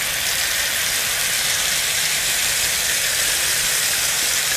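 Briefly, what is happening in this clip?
Ginger paste, blended with water, sizzling steadily as it fries in hot oil in a frying pan.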